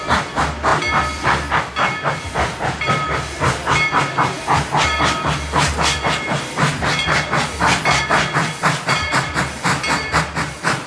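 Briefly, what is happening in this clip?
Steam locomotive working under way, its exhaust chuffing in an even, rapid rhythm.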